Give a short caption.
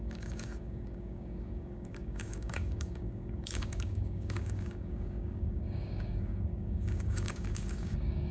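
Plastic packaging and a cardboard box being handled, with crinkling, tearing and scattered sharp clicks as the model's clear display case is slid out and unwrapped.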